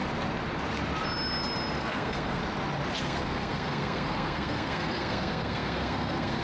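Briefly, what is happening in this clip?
City street traffic: a steady rumble of passing cars and buses with tyre noise.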